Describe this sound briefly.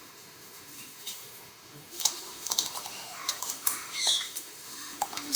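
Ground soaked rice being tipped into a metal pan of hot milk and stirred in: a spoon clicking against the pan and milk splashing.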